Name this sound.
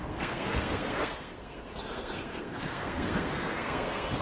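surf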